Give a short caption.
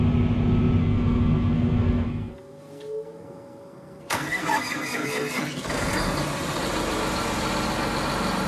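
Farm tractor engine running under load, heard from inside the cab while pulling a disk through snow, with a steady low hum through its loudest stretch. Shorter stretches of other vehicle engine sound come before and after it.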